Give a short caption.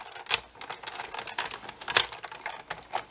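Die-cutting machine pressing a cutting die through wallpaper.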